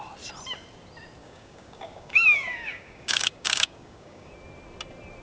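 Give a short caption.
Nikon D500 DSLR shutter firing in rapid bursts.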